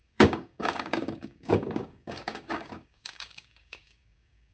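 Plastic skincare packaging and sample sachets crinkling and rustling as they are handled, in a quick run of short crackles that stops about four seconds in.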